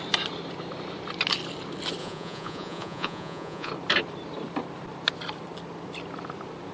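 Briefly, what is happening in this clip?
Scattered sharp clicks and taps of metal pliers and a crankbait's hooks as the lure is worked free of a small bass's jaw, over a steady low hum.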